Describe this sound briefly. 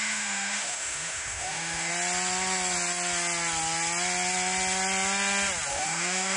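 Chainsaw cutting through a tree limb, its engine note dropping and picking back up over and over as the chain bites into the wood.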